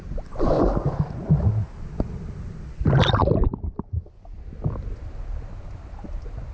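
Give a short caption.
Water sloshing and splashing against a handheld camera at the surface, with two louder splashes.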